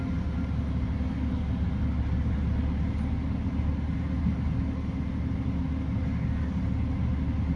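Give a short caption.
A motor vehicle's engine running steadily at low speed.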